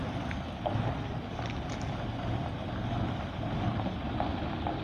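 Diesel engine of a large private bus running as the bus moves off slowly, a steady low drone with a few faint clicks.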